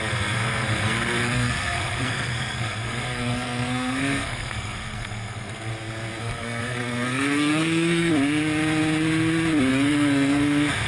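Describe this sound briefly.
Motorcycle engine accelerating on an ice track, the revs climbing and dropping back with each upshift.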